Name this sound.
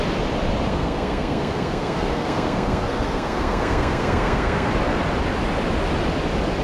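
ocean surf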